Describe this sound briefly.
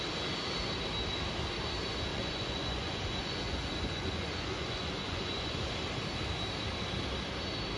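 Jet airliner engines running at idle, a steady rushing noise with a constant high whine on top.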